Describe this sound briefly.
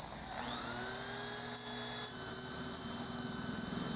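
Handheld electric drill boring into a Honda TMX 155 engine block to open up a stripped cylinder-head stud hole.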